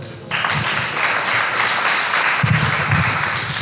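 Audience applauding, starting about half a second in and going on steadily.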